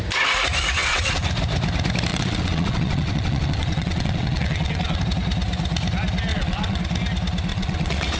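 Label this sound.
motorcycle engine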